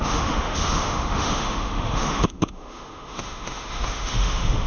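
Footsteps and gear rustle of an airsoft player running across a concrete warehouse floor, picked up close by his helmet camera, with two sharp clicks about two and a half seconds in.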